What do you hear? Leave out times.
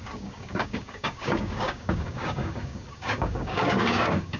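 Knocks, creaks and rustling from someone handling gear and climbing out of a wooden plank hide.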